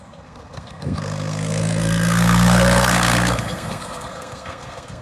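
TDI diesel car driving past under throttle: its engine drone and exhaust hiss swell to a peak about two and a half seconds in, then fade as it pulls away.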